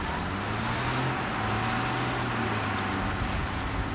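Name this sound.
tractor engine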